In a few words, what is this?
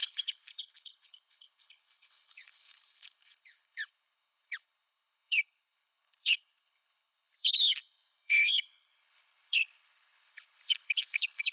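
osprey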